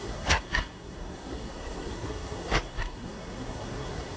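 Steady wind and road rumble on a GoPro riding along on a bicycle, with two pairs of sharp knocks, each pair about a quarter second apart, about half a second in and again near three seconds in.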